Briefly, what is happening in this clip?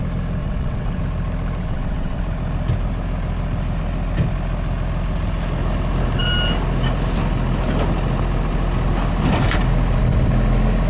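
John Deere 6920 tractor's six-cylinder diesel engine running under load as it pulls an air seeder.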